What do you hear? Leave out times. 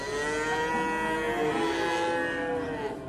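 Cattle mooing.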